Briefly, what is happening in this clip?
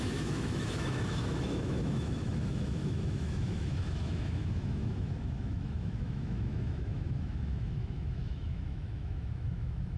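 Boeing 737-800 jet engines spooling up for takeoff.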